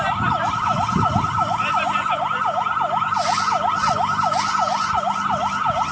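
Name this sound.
siren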